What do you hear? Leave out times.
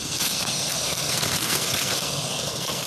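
Scattered sharp snaps and crackles of dry leaves and plant stems being handled and broken in forest undergrowth, over a steady high hiss of forest ambience.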